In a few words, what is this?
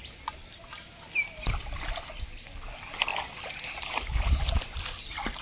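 water splashing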